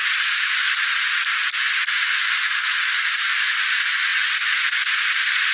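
Scattered sharp clicks and taps of jays pecking at seed and gravel on the ground, the loudest pair about two seconds in. Under them is a steady high hiss, with the low end filtered out.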